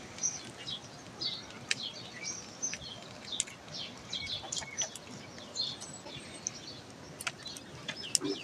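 Small birds chirping and twittering in short, high calls throughout, with a few sharp clicks scattered among them.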